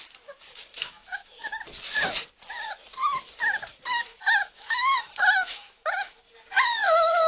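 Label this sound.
puppy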